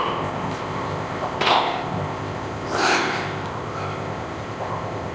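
A lifter's forceful breaths while straining through reps of lying barbell triceps extensions: two short, sharp, breathy bursts a little over a second apart, over a steady room hum.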